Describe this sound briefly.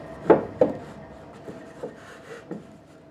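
Table saw cutting through a thick plywood block.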